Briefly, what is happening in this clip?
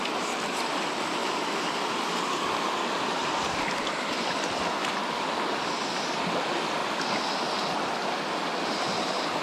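River water flowing steadily over a rocky bed: an even, constant rush of current.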